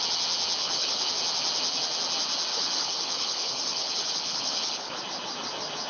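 Bear cicada (kumazemi, Cryptotympana facialis) singing loudly, a rapid, evenly pulsed high buzz. It cuts out suddenly for a fraction of a second near the end.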